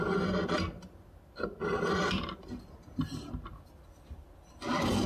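Steel scriber scratching marking-out lines across a steel locomotive frame plate, in three separate strokes with a slight squeak; the last stroke, near the end, is the broadest.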